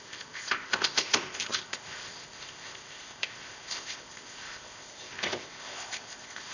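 Socket ratchet clicking as the bolt of an anti-roll bar bushing clamp is undone: a quick run of clicks about half a second in, then scattered single clicks.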